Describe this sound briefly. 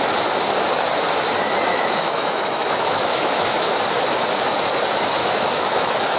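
Steady rush of flowing stream water, even and unbroken.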